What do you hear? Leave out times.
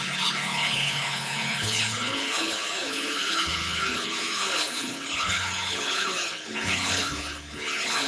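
Mollar MG005 mini grinder spinning a 44 mm toothed circular saw blade.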